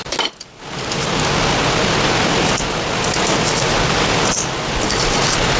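Steady hiss with a few scattered light clicks and taps as packed brown sugar is added to a stainless steel mixing bowl holding butter.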